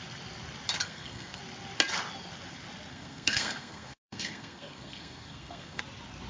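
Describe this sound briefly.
Lotus root, shrimp and minced pork sizzling steadily in a hot wok.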